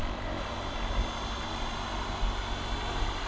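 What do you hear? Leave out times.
Mikado Logo 700 electric radio-controlled helicopter in flight: a steady whine from its motor and rotor blades.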